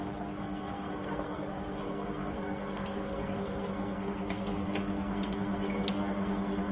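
Desktop filament extruder running, its electric drive motor giving a steady hum of several tones, with a few faint clicks. The hum grows slightly louder toward the end.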